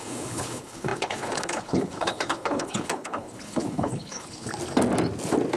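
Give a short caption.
Netting being hauled hand over hand over the side of a small boat: irregular knocks and clatter of the net and gear against the hull.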